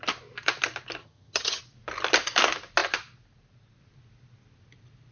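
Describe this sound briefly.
Small metal hand tools and air rifle parts being handled on a tabletop.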